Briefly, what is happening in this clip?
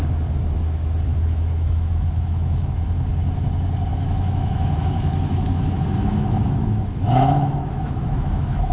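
Ford Mustang on the road: a steady low engine and road rumble.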